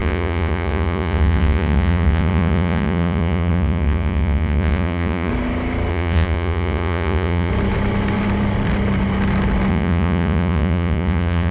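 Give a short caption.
Triumph Tiger 1050's three-cylinder engine running on the road, heard with heavy wind rumble on the bike-mounted camera.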